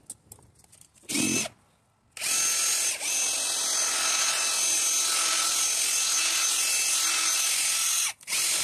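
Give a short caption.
Cordless drill spinning an abrasive sanding disc against a plastic headlight lens, a steady high motor whine over the hiss of the disc on the plastic.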